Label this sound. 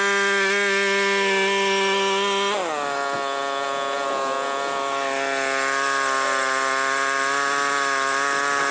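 sawmill engine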